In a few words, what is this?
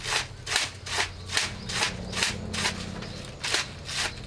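knife chopping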